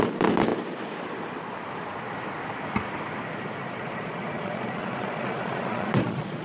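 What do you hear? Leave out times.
Aerial fireworks bursting.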